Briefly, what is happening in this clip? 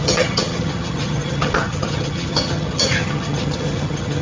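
A utensil scraping and tapping against a mixing bowl as cake batter is spooned into a baking tin.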